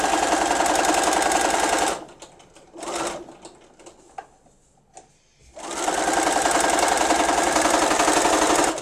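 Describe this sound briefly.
Domestic sewing machine free-motion stitching at a steady, fast speed.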